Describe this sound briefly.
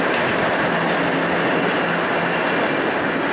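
TTC subway trains moving slowly through yard tracks and switches: a steady rumble of steel wheels on rail over a low steady hum.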